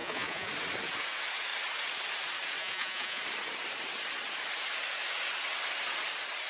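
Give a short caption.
Bare brushed vacuum cleaner motor with its two-stage impeller switching on suddenly and running at full speed, a loud steady rush of air with a thin high whine.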